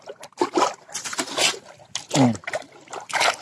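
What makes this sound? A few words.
water splashing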